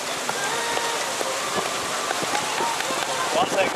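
Water rushing and splashing along the hull of a moving boat, a steady crackling hiss.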